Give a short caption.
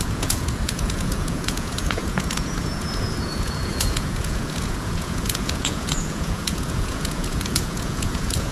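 Raindrops pattering on a tarp shelter: scattered, irregular ticks over a steady low rumble.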